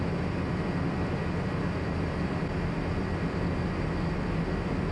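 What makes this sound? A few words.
engine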